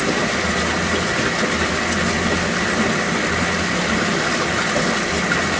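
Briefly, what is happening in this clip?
Steady hum of a water pump with water running, as from an aquaponics system's circulation, with a faint steady high tone over it.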